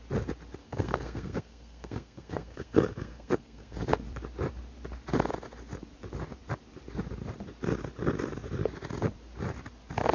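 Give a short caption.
White-ink pen writing on black paper.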